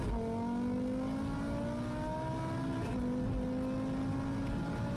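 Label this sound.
car engine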